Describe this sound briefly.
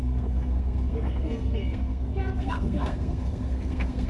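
Alexander Dennis Enviro500 MMC double-decker bus heard from inside, its engine and transmission pulling under load.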